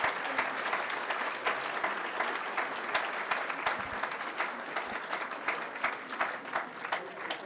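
Audience applauding: dense, steady clapping from a crowd that slowly thins and fades toward the end.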